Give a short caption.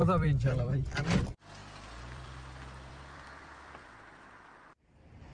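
A man's voice laughing and talking over the low road rumble inside a moving car's cabin.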